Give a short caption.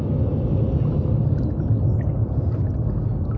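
Water gurgling and lapping around a kayak's hull as it moves, with scattered faint ticks over a steady low rumble.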